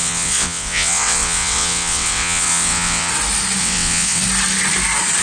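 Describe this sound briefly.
Model train running on the layout's track: a steady faint hiss and low hum.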